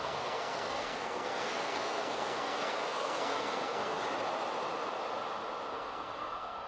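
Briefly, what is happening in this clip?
A KiHa 85 diesel limited-express railcar set, with its Cummins diesel engines and wheels on the rails, passing through at speed without stopping.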